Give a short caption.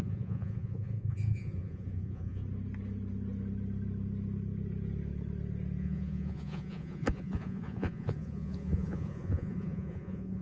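International WorkStar 7300 truck's diesel engine idling steadily.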